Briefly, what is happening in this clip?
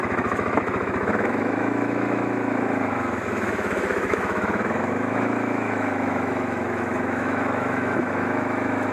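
CFMoto 500 quad's single-cylinder four-stroke engine running as the quad is ridden.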